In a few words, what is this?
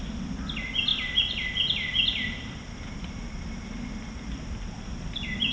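bird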